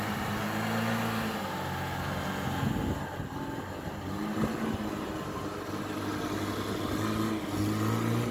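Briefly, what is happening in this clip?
Off-road 4x4 engines revving, rising and falling in pitch over and over.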